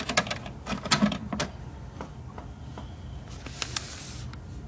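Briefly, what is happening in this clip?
Clicks and knocks from a disk and the drives of an old Packard Bell desktop PC being handled.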